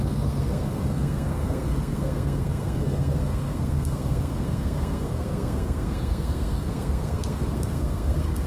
Шум производства, пение птиц и шелест камышей
Donetska oblast, Ukraine, 25 March 2019, 07:30